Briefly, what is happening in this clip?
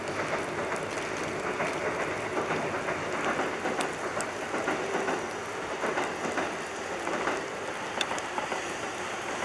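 Steady rain hiss.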